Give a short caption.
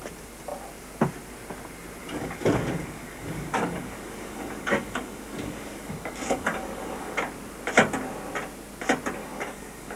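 A string of irregular knocks, clicks and rattles from something being handled, with short rustling between them.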